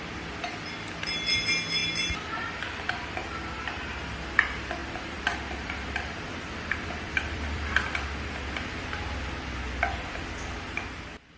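A utensil stirring a mixture in a glass saucepan, with irregular light clicks as it knocks against the glass, over a low steady hum. About one and a half seconds in, a short ringing tone sounds. The sound drops away shortly before the end.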